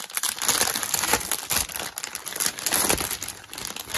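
Clear plastic packaging bag crinkling as it is handled and pulled open, an uneven run of crackles throughout.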